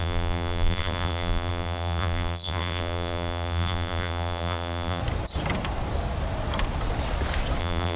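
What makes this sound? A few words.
swing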